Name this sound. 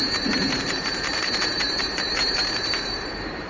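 bell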